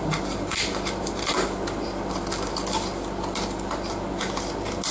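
Small die-cut pieces of thin translucent paper being peeled from their sheet by hand: faint, irregular paper clicks and crackles, with a few sharper snaps, about a second in, one and a half seconds in, and near the end.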